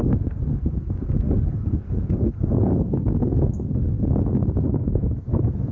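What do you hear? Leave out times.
Wind buffeting the camera's microphone.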